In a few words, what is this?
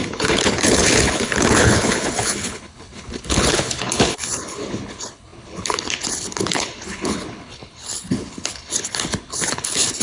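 paper bag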